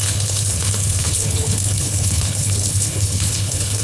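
Paneer cubes, fried golden brown, still sizzling in oil on a hot flat pan with fine crackles. A steady low hum runs underneath.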